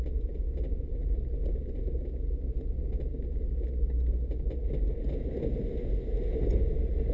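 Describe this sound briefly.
Mercedes G500's V8 running at low speed as the vehicle crawls along a rough dirt track, a steady low rumble.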